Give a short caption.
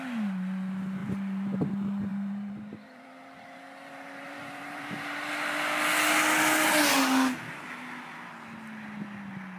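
2010 Mazda CX-9's V6 running with the muffler unbolted, so the stock exhaust is open and loud. The engine note falls away as it passes.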